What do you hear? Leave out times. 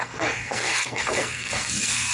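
Pages of a picture book being turned and handled: a faint, uneven papery rustle with a few soft taps.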